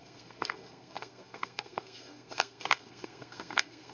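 Irregular light clicks and taps, a few sharper than the rest, over a steady low hum.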